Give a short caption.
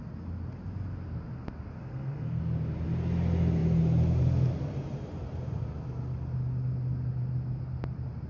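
Low, steady rumble of an engine running nearby.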